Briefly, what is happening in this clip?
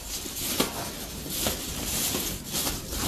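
Rustling of packaging and light handling of vacuum cleaner parts being unwrapped.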